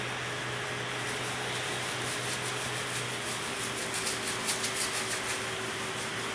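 A steady low hum fills the small tiled room. Over it, faint wet rubbing and squishing come from hands working soap into a Siberian Husky's wet head and neck fur, a little more audible in the middle.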